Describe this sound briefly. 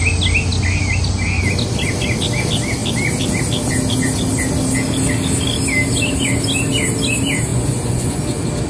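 Small birds chirping over a steady high insect buzz.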